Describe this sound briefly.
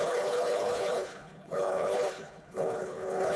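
Steam whistle of Black Hills Central #110, a 2-6-6-2T Mallet tank locomotive, sounding several notes together.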